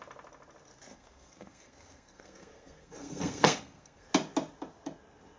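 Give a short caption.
Handling sounds of a heavy solid-brass Hopkinson pressure gauge and wooden blocks on a workbench: irregular knocks and clinks as the blocks are shifted and the gauge case is set down and turned.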